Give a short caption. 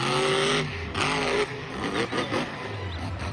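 Monster truck engine revving hard.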